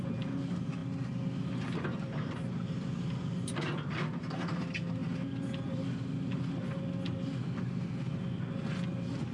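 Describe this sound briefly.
Excavator's diesel engine and hydraulics running steadily, heard from inside the operator's cab. Scattered knocks and scrapes come through as the bucket and hydraulic thumb work through dirt and stumps.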